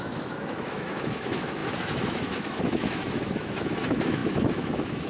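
Wind blowing across the microphone over the steady running noise of a sugar beet piling machine and trucks, gusting more unevenly in the second half.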